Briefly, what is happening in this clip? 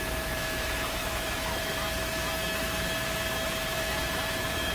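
Steady hiss with a faint electrical hum and a few constant high whining tones, without any distinct event.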